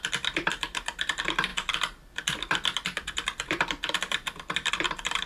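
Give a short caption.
Fast typing on a KBDfans Tofu 60% aluminum-case keyboard with stock Gateron Brown tactile switches (55 g) on an aluminum plate, with GMK keycaps.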